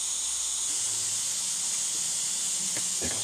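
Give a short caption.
A butane soldering iron hisses steadily as it heats the antenna connector fitting to free a stuck plug.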